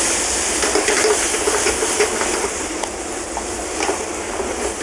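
White wine sizzling and hissing in a hot sauté pan of shrimp and vegetables as the pan is deglazed, with many small crackles. The hiss is loudest at the start and slowly dies down.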